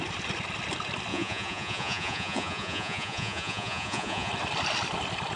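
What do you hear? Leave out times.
Water gushing steadily from a flat irrigation hose fed by a small diesel water-pump set, the engine running steadily underneath.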